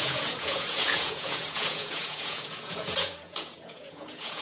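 A thin clear plastic bag crinkling and rustling as empty plastic drink bottles are handled and stuffed into it, with two sharp clicks about two and a half seconds in, then quieter handling.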